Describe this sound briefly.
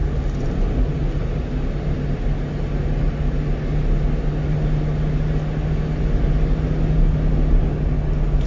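A 1-ton truck cruising on the expressway, heard from inside the cab: a steady engine drone with low hum and continuous tyre and road noise.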